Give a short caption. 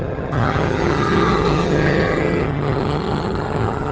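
Yamaha single-cylinder trail-bike engine accelerating.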